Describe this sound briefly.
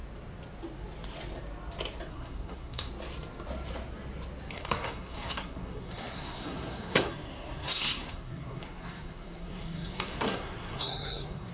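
Automatic cup sealing machine for bubble-tea cups running its sealing cycle: an electric motor hum that comes and goes as the tray and heat-sealing press move, with scattered clicks and knocks from the mechanism.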